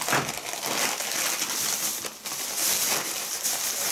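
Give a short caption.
Plastic packaging crinkling and rustling steadily as purchases are rummaged through and a pack of clear polyethylene bags is pulled out.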